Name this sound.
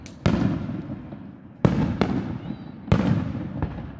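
fireworks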